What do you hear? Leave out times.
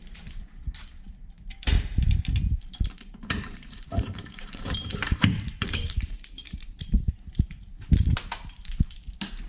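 Handling knocks and clatters around an upright freezer as its door is opened.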